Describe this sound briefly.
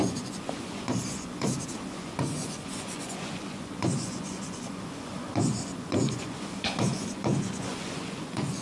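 Chalk on a blackboard.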